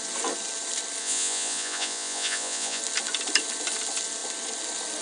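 Beef pieces frying in a little oil in a nonstick pan: a quiet, steady sizzle with small crackles, and light clicks of tongs as the pieces are turned.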